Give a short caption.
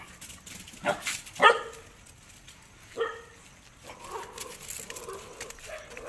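Street dogs barking and yelping in a fight.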